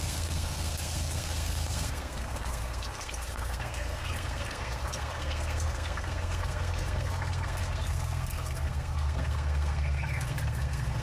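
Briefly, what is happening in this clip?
Sel roti (rice-flour batter rings) deep-frying in a wide pan of hot oil.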